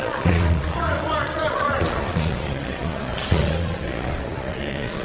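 Many people chatting at once in a reverberant gymnasium, with several dull thuds of balls bouncing on the gym floor.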